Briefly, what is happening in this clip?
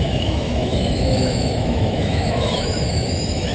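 Several electric RC touring cars racing on an indoor carpet track: overlapping high motor whines that keep rising and falling in pitch as the cars accelerate and brake.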